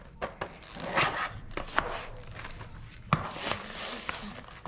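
A toy blister pack being torn open by hand: sharp clicks and crackles of the plastic blister, a knock about three seconds in, then a longer rasping tear as the cardboard backing is peeled away.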